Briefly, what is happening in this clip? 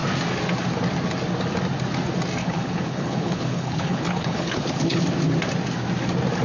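Off-road vehicle's engine running slowly, heard from inside the cabin as a steady low drone that swells briefly a few times, with scattered clicks and knocks as the vehicle bumps over the rough track.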